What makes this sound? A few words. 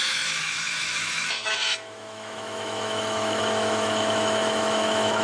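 woodworking machine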